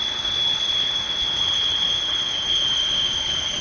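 A steady high-pitched electrical whine over a faint hiss, drifting slightly lower in pitch, as heard on a light aircraft's cockpit intercom recording.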